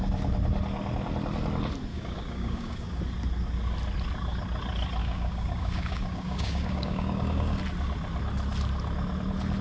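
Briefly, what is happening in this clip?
An engine running steadily.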